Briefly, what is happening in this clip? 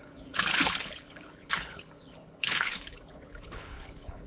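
Water splashing and sloshing as a man dives and surfaces beside a wooden canoe.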